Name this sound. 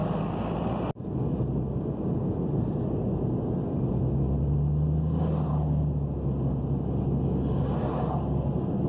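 road traffic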